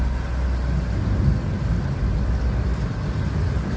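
A motor vehicle's engine running under a steady rushing noise, with a deep low rumble that eases about a second in.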